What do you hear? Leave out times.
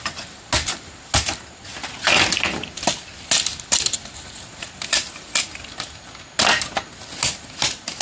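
Machete striking split bamboo strips.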